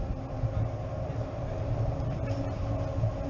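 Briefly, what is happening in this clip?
Steady rumble of wind on the microphone of a camera riding on a moving bicycle, mixed with the tyres rolling on asphalt, with a faint steady hum over it.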